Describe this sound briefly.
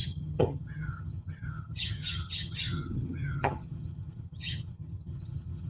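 Barn owl chick of about five to six weeks making short, rasping hiss-calls in quick runs of three to five, with a few sharp clicks in between, over a steady low hum.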